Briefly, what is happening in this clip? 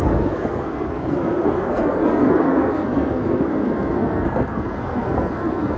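Formation of military aircraft flying past at a distance: a steady, deep engine rumble that eases off slowly.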